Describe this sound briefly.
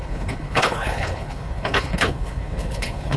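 Small hardware being fitted to a metal rear-view mirror bracket: a screw, lock washer and nut handled and turned with a screwdriver, giving a few scattered light metal clicks over a low steady hum.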